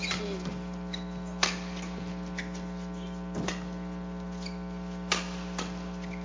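Badminton rally in a mixed doubles match: five sharp racket hits on the shuttlecock, spaced about one and a half to two seconds apart, over a steady electrical mains hum.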